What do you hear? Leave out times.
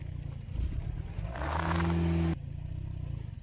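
A car engine runs low while its tyre rolls over and crushes aluminium drink cans and an aerosol spray can. Several short crunches and fizzing or spraying bursts come one after another through the steady engine rumble.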